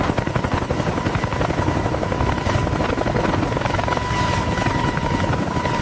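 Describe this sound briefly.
Helicopter rotor chopping in rapid, steady beats, with a steady high whine over it.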